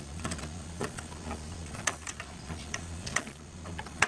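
A 9/32 nut driver turning out a small bolt in a pickup's plastic fender well: irregular clicks and scrapes of metal tool on bolt and plastic, over a steady low hum. The sound cuts off suddenly near the end.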